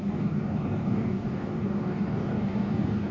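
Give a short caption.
Boeing 757-200 jet engines heard from inside the cabin, running with a steady hum at taxi power.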